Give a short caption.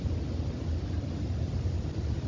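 Cyclone-force wind buffeting the microphone as a loud, steady low rumble, over heavy seas breaking below.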